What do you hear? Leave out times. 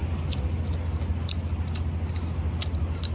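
Close-miked chewing.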